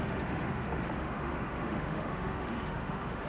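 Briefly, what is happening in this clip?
Steady low rumble of a car engine running on the street.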